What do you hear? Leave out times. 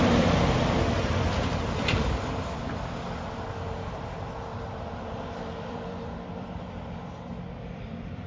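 Semi-trailer truck's diesel engine and tyres going by, growing louder as it passes and fading as it drives away round the bend.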